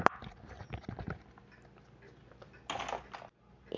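Plastic fidget toy clicked and tapped right at a microphone for ASMR: a run of sharp little clicks that thins out after about a second, then a brief hiss near the end that stops abruptly.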